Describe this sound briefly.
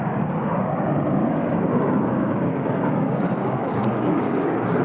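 Military fighter jet engine roar during a low display pass, continuous and loud.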